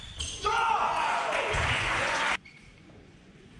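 A table tennis ball clicks on bat and table right at the start. About half a second in, a shout and cheering break out for about two seconds, then cut off suddenly, leaving the faint hum of a large sports hall.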